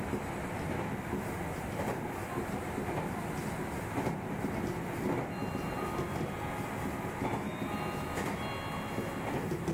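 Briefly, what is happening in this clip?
Meitetsu 1000/1200 series electric train running, heard from inside motor car Mo 1414. A steady rumble of traction motors and wheels with wheels clattering over the rail joints.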